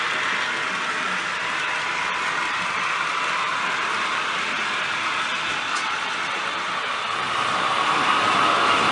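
Model trains running on a layout: a steady whirring hiss of small electric motors and wheels on track, growing a little louder near the end.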